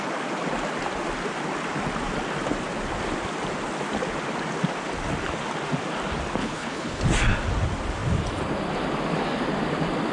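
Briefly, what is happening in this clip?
Shallow mountain stream rushing steadily over rocks.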